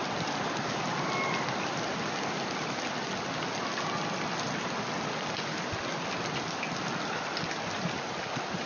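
Falling snow pattering on dry leaves and ground: a faint, steady hiss with scattered tiny ticks.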